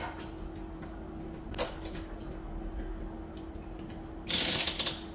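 Grow-light hanging rope being pulled through its adjustable rope hanger, giving short rasping zips: a brief one about two seconds in and a longer one near the end.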